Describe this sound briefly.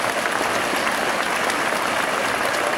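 Audience applauding.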